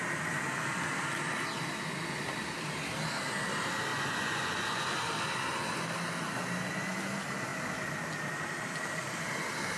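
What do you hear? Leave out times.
1989 Mercedes-Benz 300SE's 3.0-litre inline-six engine idling steadily.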